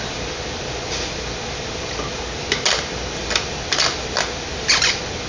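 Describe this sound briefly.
Scattered sharp clicks and taps.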